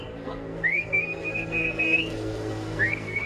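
A person whistling to call a monkey: long whistles that scoop up, hold one steady pitch and lift slightly at the end, repeated about every two seconds, three times, over a steady low hum.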